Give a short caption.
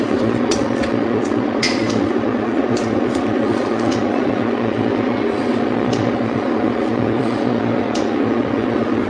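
Scattered light clicks and taps from a metal candle mould being handled and set on a plastic tray, over a steady hum and hiss.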